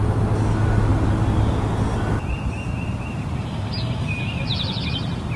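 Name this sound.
birds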